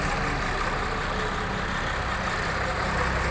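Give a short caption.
Truck engine idling steadily.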